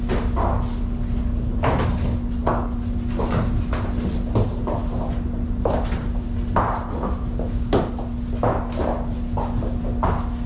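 Frozen tuna clunking and knocking against each other as they are handled in a reefer ship's freezer hold, several irregular knocks a second. Underneath is a steady machinery hum at one pitch.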